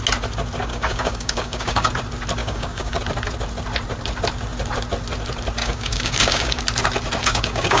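A block of cheese rubbed on a hand-held box grater: faint, irregular rasping scrapes, with a couple of louder strokes near the end, over a steady low hum.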